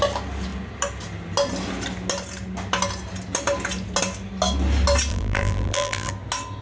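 A spoon knocking and scraping against a steel pan, a dozen or so sharp clinks, some ringing briefly, as the oil-and-spice tempering is scraped out of the pan. A steady low hum runs underneath.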